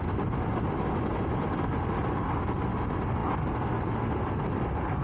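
Honda Varadero 125's small V-twin engine running steadily under way at an even cruising speed, mixed with wind and road noise.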